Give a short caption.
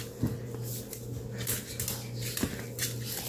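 Small dog playing with a plush toy on a laminate floor: scattered light scratches, rustles and clicks of claws and toy, over a faint steady hum.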